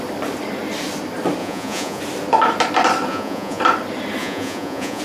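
A few scattered light clinks and knocks of stainless-steel food-processor accessories being handled and set down, with a brief metallic ring around the middle.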